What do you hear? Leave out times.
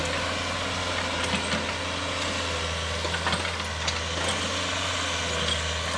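PC40 mini excavator's diesel engine running steadily as it works, with a few knocks.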